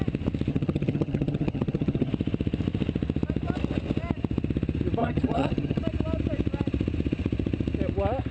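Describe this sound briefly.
Quad (ATV) engine running loud and close while being ridden over a bumpy dirt trail, with clatter from the ride.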